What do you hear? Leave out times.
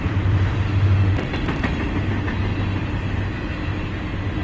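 Empty covered hopper cars of a freight train rolling past close by, wheels clicking over the rail joints in a steady clickety-clack.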